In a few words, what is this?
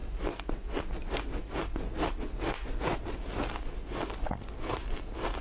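ice chewing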